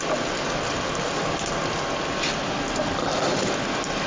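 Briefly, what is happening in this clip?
Melting snow and ice dripping and dropping from snow-laden tree branches: irregular scattered ticks and patters over a steady hiss.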